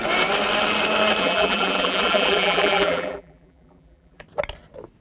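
Electric mixer-grinder running steadily for about three seconds with a steel jar on top, blending leftover potato-cauliflower curry into a smooth wet paste, then cutting off. A few light knocks follow near the end.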